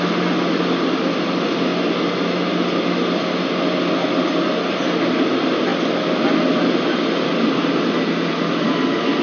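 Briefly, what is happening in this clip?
Cabin noise of a Busan Metro Line 2 subway car running through a tunnel.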